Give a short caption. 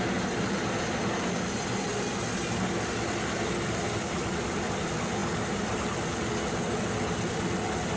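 Band sawmill running and cutting lengthwise through a bayur log: a loud, steady mechanical noise over a continuous hum.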